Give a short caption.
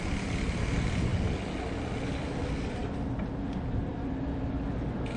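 Mountain bike rolling over concrete, its tyre noise mixed with wind rumble on the GoPro's microphone.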